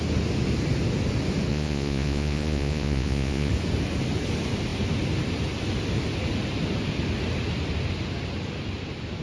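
Ocean surf breaking on a sandy beach: a steady, low rush of noise that slowly fades in the last few seconds.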